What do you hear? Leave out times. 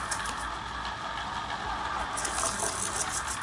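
LIGHT 'N' EASY robot vacuum cleaner running on a parquet floor with a steady motor whir.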